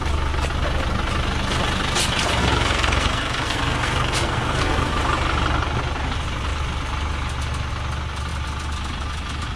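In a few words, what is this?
truck engine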